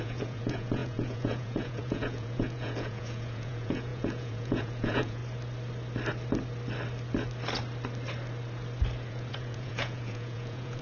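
Pen writing on paper: short, faint scratches and taps of the strokes over a steady low hum, with one dull thump about nine seconds in.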